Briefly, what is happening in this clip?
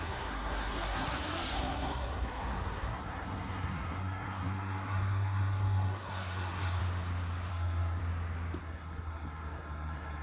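Road traffic noise, swelling and fading as vehicles pass.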